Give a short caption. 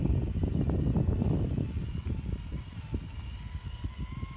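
TRX-4 RC crawler's electric motor whining faintly as it creeps along towing a trailer.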